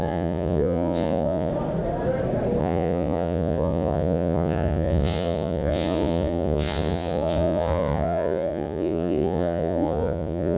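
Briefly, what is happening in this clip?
Murmur of voices echoing in a large sports hall.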